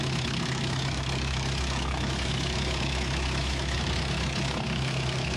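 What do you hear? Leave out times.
The diesel engine of a 40 hp Kioti tractor runs steadily, driving a Woodland Mills WC68 PTO wood chipper.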